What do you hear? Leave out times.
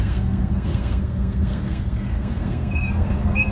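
Doorpal S-2 automatic sliding door operator running, its motor giving a steady low hum as the door panel slides along the overhead track.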